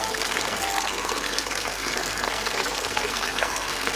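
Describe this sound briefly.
Water pouring and trickling steadily into a capybara bathing pool.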